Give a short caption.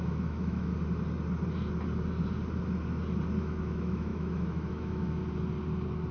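Tata Hitachi hydraulic excavator's diesel engine running steadily under digging load.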